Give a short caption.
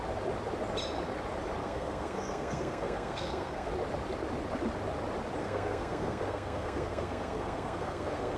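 Rocky mountain stream flowing steadily.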